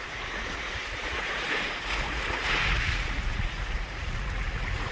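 Small sea waves washing onto a pebble beach and drawing back over the stones, with a low rumble of wind; the wash swells a little louder about halfway through.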